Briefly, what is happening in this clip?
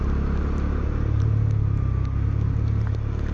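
Motorcycle engine running steadily while riding.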